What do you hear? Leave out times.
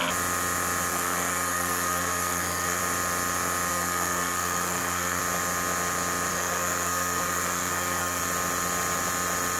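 A 3D-printed diaphragm air pump driven by a small electric motor, running steadily at a constant pitch as it pumps air into bags under a 10-pound weight.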